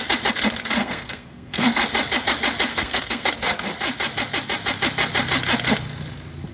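Daihatsu Charade three-cylinder turbo-diesel engine being cranked on its starter motor from a loose battery, a fast rhythmic chugging of about five to six compression pulses a second. The cranking pauses briefly about a second in, runs again, and stops about five and a half seconds in, leaving a quieter low hum.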